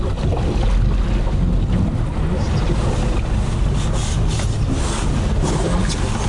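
Strong wind buffeting the microphone aboard a small fishing boat on rough water, with waves splashing around the hull.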